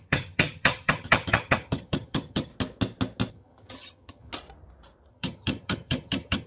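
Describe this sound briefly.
Steel Proteco hammer tapping a thin tin plate held against a steel anvil, flattening the plate's bent edges.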